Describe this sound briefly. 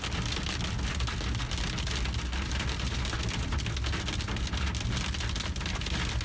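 Heavy rain mixed with hail pelting a car's roof and windshield, heard from inside the car: a dense, steady patter of countless small impacts over a low rumble.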